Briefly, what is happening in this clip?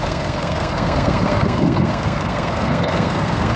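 Mack ENDT676 six-cylinder turbo diesel of a 1978 Mack RD686S dump truck running, its pitch drifting up and down.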